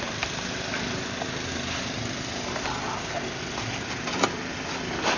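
A steady low hum and background noise, broken by one or two short scrapes of a snow shovel on the path near the end.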